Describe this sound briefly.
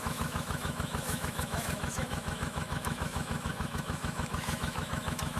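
A small engine running steadily at an even idle, with a fast, regular pulse that does not change.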